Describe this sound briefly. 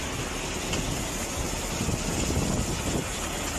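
Salt-processing plant conveyor machinery running steadily: belts and motors make a continuous mechanical drone with a faint high whine, and uneven low rumbles come and go.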